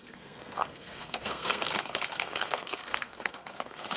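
Jack Russell puppy crunching and chewing a small treat, a dense run of crackly, crinkly clicks starting about a second in.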